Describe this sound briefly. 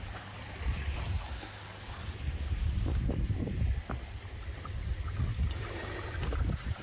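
Water trickling as a Nexus 200 koi pond filter drains through its opened waste valve, over a steady low hum.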